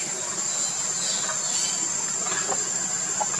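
Insects shrilling: a steady high-pitched drone, with a few pulsing rasps between about one and two seconds in.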